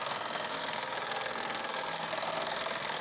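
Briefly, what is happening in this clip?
Wilesco D24 model steam engine running steadily under steam, running light with only a small M22 dynamo as load.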